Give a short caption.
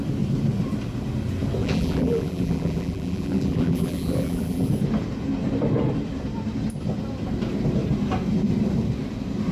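Running noise in the gangway between two Tze-Chiang express passenger cars in motion: a steady low rumble with occasional sharp knocks.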